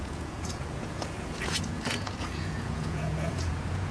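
Stunt scooter rolling on a concrete driveway, its wheels giving a low rumble that grows louder in the second half. One sharp clack comes about two seconds in, typical of the scooter landing on the concrete during a trick.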